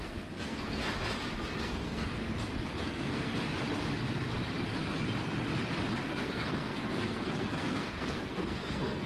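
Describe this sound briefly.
Freight train cars rolling past at close range: steel wheels clicking over rail joints over a steady rumble.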